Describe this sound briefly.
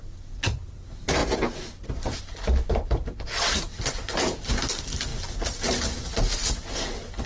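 Trading-card boxes and foil packs handled on a tabletop: scattered cardboard taps and knocks with crinkling wrappers.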